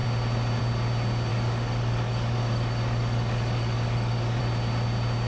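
Cessna 182 Skylane's piston engine and propeller in cruise: a steady low drone mixed with the rush of air over the airframe. It cuts off abruptly just before the end.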